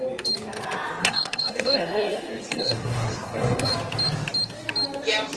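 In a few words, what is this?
printer beep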